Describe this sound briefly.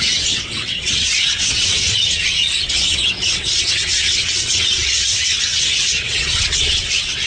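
A flock of budgerigars chattering and warbling without a break: a dense, high twittering.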